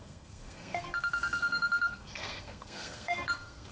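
A rapid run of about a dozen short high beeps lasting about a second, then a brief second burst of beeps near the end.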